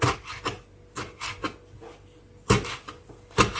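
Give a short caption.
Kitchen knife chopping banana peel on a wooden cutting board.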